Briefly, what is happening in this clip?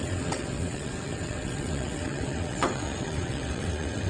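Kerui five-extruder cast stretch-film line running, a steady machine noise with a few sharp clicks.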